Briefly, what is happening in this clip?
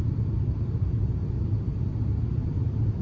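Airbus A350-900 cabin noise heard from a window seat: a steady low rumble of engines and airflow while the jet is on approach.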